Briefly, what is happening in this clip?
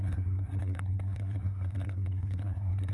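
Steady wind rumble and road vibration picked up by a seat-post-mounted GoPro Hero 2 on a moving bicycle: a loud low drone with frequent small knocks and rattles.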